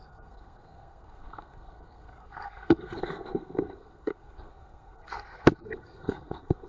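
Carp bait (amorce) being thrown into the shallows to bait a small area: clusters of sharp splashes and knocks, one group about two and a half seconds in and another about five and a half seconds in.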